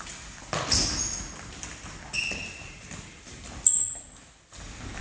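Indoor football on a wooden sports-hall floor: shoes squeak sharply on the boards three times, the loudest about four seconds in, with the ball and feet thudding and knocking in between.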